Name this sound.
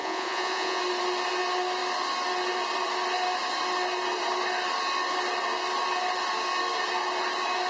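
vacuum cleaner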